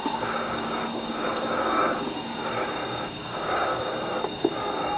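A person breathing heavily close to the microphone, soft breaths coming about once a second.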